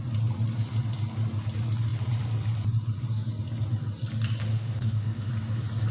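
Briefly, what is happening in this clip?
Kachori deep-frying in hot oil in a kadai: a steady sizzle with small crackles, over a steady low hum.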